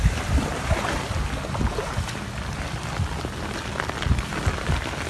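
Heavy rain falling steadily, with irregular low knocks mixed in.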